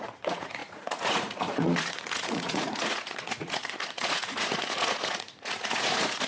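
Thin foil blind bag crinkling and tearing as hands open it: a dense, crackly rustle with a brief lull about five and a half seconds in.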